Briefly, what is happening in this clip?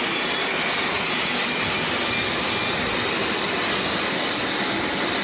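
Model freight train running steadily, its wheels rolling on the track and its motors running, heard close up from a car riding in the train: a steady rushing rumble with a faint high whine.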